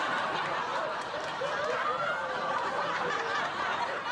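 Sitcom studio audience laughing steadily, dying down near the end.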